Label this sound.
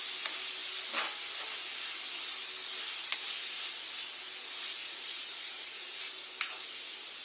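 stirring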